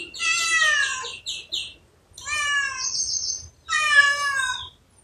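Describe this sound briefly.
Ginger cat meowing over and over.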